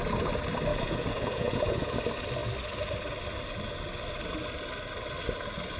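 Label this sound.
scuba bubbles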